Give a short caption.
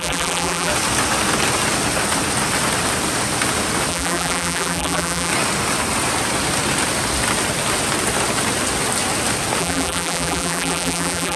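Hail and heavy rain falling in a dense, steady patter of small impacts.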